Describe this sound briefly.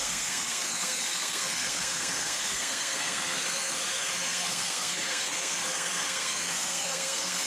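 Ryobi angle grinder running with its disc against the wood of a carving: a steady motor whine over a constant hiss.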